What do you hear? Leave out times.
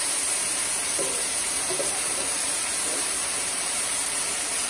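Goat tripe and liver in curry sizzling steadily in a metal pot while being stirred, the metal spoon scraping and clinking against the pot.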